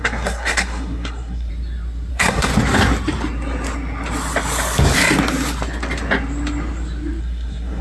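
Handling of a shrink-wrapped cardboard box held in the hand: faint clicks and rubbing, then crinkly rustles of the plastic wrap as the box is turned, loudest about two and a half seconds in and again about five seconds in, over a steady low hum.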